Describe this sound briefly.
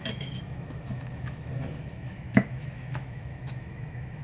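Light taps and clicks of eating at a table over a low steady hum.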